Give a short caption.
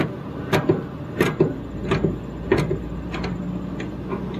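Irregular sharp metal clicks and taps as pliers grip and turn a brass flare nut onto a mini-split service valve, snugging the flare connection by hand before torquing, over a steady low hum.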